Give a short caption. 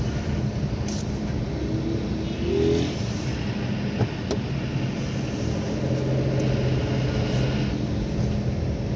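Car driving in traffic heard from inside the cabin: a steady low engine and road rumble that slowly gets quieter as the traffic thickens.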